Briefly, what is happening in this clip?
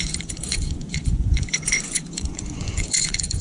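Treble hooks and metal hardware of a topwater lure clinking and jangling in quick clusters of light clicks as the lure is worked free of a largemouth bass by hand, over a steady low rumble.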